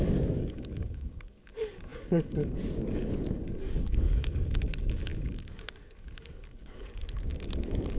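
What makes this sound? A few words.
wind noise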